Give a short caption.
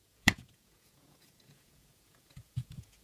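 Power drill-driver driving a wood screw through a metal handrail bracket into a beech handrail: a short run of motor whine with rapid clicks, a pause with a few small clicks.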